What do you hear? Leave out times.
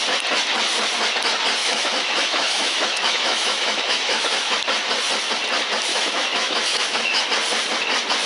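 Steam-hauled train running at speed, heard from an open carriage window: a steady rush of wind and wheel-and-rail noise with a regular beat through it, from a train headed by an LMS Black Five 4-6-0 steam locomotive.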